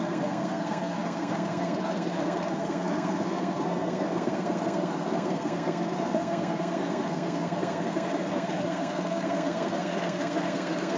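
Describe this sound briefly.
A compreng boat's small 6.5 hp engine running steadily under way, with an even, unbroken hum.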